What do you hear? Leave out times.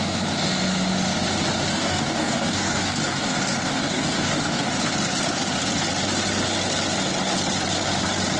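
Kubota combine harvester running steadily while cutting rice: a continuous diesel engine drone under the dense mechanical noise of its cutting and threshing gear.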